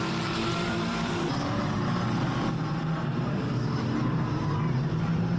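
Several pre-1980 banger racing cars' engines revving hard and steadily, their wheels spinning as the cars push against each other in a pile-up. The engine sound changes abruptly about one and a half seconds in.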